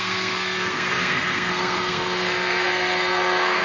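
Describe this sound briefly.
A small propeller engine droning overhead.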